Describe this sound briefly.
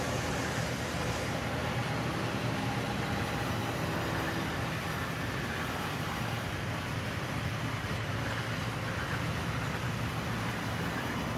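Sawmill machinery, chiefly large vertical band saws, running steadily: an even, unbroken mechanical noise.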